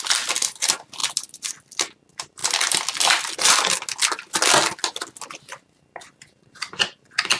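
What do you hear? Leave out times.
Wrapper of an Upper Deck Series 1 hockey card pack being torn open and crinkled, in a run of short crackling rustles, with light clicks of cards being handled between them.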